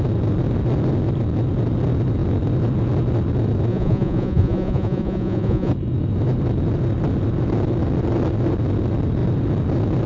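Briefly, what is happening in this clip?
Loud, steady noise of rain falling on an outdoor webcam's microphone and housing, heaviest in the low range.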